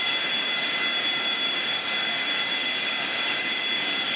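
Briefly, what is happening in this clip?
Boeing 737-200's Pratt & Whitney JT8D jet engines running steadily at idle, a loud jet rush with a steady high-pitched whine.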